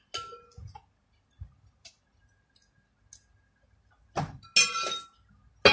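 Spoons and dishes clinking and clattering during a meal: a few light clinks near the start, then louder clatter with short ringing from about four seconds in, loudest near the end.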